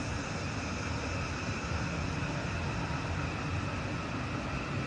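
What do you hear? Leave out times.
Flytoget electric airport express train pulling out of the platform and picking up speed, with a steady rumble and a faint electric whine.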